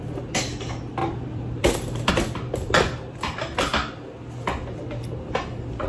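Handling noise from a phone camera on a tripod being moved: irregular light clicks and knocks over a steady low hum.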